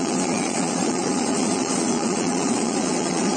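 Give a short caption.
Sri Lanka Railways Class M7 diesel-electric locomotive's GM 8-645E two-stroke V8 diesel idling steadily.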